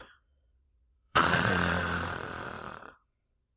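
A man's long, breathy sigh into a headset microphone, starting suddenly about a second in and fading out over nearly two seconds, its low voice pitch sinking slightly as it dies away.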